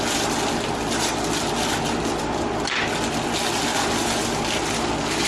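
Clear plastic packaging bag crinkling and rustling as a child's hands tear at it, with short crackles and one sharper crackle about two and a half seconds in, over a steady background noise.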